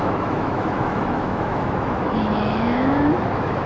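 Steady road traffic noise from the street below, with one rising note about two and a half seconds in as a vehicle speeds up.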